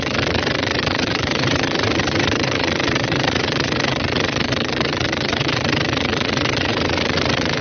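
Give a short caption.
Small boat's motor running steadily at cruising speed, an even drone with no change in pace.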